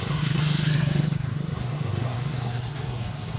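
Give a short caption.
Road traffic.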